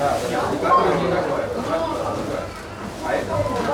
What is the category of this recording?
Soundscapes > Urban